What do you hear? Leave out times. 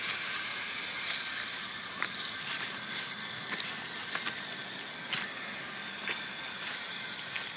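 RC4WD Timberwolf scale rock crawler driving over rock and dry leaf litter.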